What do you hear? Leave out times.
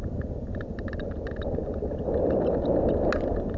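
Honda TRX400EX sport quad's single-cylinder four-stroke engine running under throttle while it is ridden.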